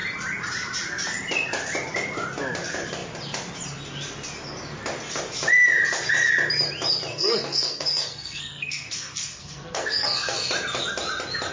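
Many caged white-rumped shamas (murai batu) singing and calling at once: a dense mix of overlapping whistled notes and chirps, with two loud clear whistles about five and a half seconds in.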